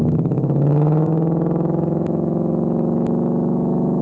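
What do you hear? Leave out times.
2015 Ford Mustang GT's 5.0 V8 exhaust through a MagnaFlow 14-inch 2-in/2-out muffler with built-in X-pipe, straight pipes and 5-inch tips, heard close at the tailpipe: idling just after start-up.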